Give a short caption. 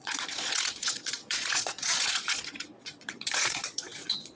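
A foil trading-card pack wrapper being torn open and crinkled as the cards are pulled out.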